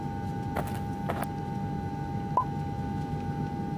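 A steady hum with a few faint taps and one sharp click about two and a half seconds in.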